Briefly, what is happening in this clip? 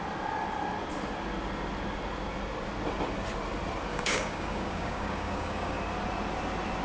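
Running noise of an Aoimori Railway 701 series electric train heard from the cab end of the car, a steady rumble with faint tones.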